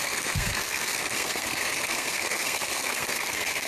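Shallow mountain stream running over rocks, a steady rushing hiss, with a brief low thump about half a second in.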